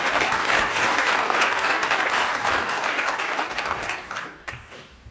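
Audience applauding: dense, steady clapping that tapers off over the last couple of seconds.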